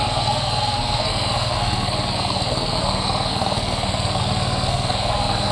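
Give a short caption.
A 7 hp mini power tiller's small engine running steadily.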